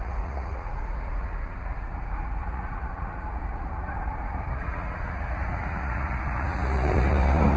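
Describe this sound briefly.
Steady background noise of an outdoor lot.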